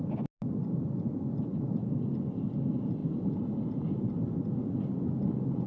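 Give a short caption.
Steady low rumble of a car driving, its engine and tyres heard from inside the cabin, with a few faint clicks.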